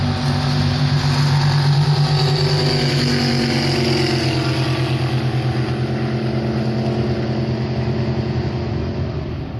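Racing jet boat engine running hard at full throttle down the course, a steady loud drone with the hiss of its spray. It is loudest about two seconds in, then eases slightly in level and pitch.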